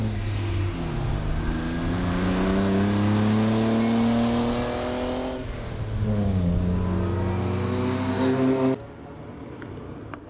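A car accelerating hard past the trackside, its engine note climbing and dropping back twice as it changes up through the gears. About eight and a half seconds in, the sound cuts off suddenly to a much quieter background.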